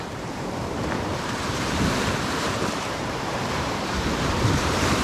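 Small Gulf of Mexico waves breaking and washing up a sandy beach, a steady surf hiss that swells a few times, with wind on the microphone.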